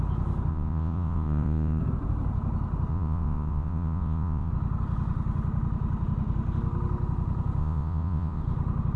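Honda Rebel 1100's parallel-twin engine idling steadily with an even low pulse.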